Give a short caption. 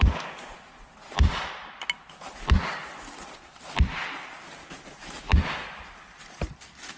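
Hatchet splitting firewood on a stump chopping block.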